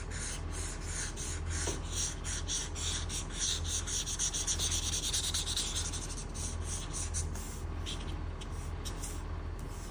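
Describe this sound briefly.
Felt marker tip rubbing back and forth on paper in many short, repeated strokes: a colorless blender marker blending alcohol-marker shading. A steady low hum runs underneath.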